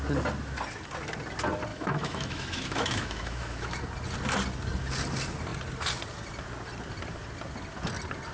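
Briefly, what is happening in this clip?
Open safari vehicle crawling off-road through thick dry bush: a low engine hum under frequent short cracks, snaps and knocks from branches and bodywork.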